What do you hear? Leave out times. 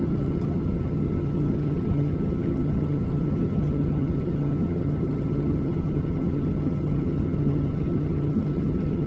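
Steady cabin noise inside a Boeing 737 in flight: a constant rumble of engine and airflow noise, with a faint steady hum over it.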